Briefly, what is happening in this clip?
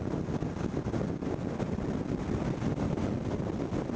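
Steady wind rush and road noise from a motorcycle cruising at highway speed, heavy in the low end.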